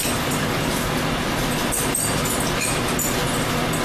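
Eating at a table: a few short, sharp smacks and clicks of chewing and cutlery, over a steady hum from an electric fan.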